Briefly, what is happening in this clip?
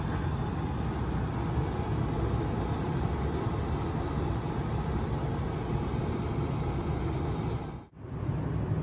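Steady cabin noise of an Airbus A320, a constant low rumble and rush of air heard from among the passenger seats.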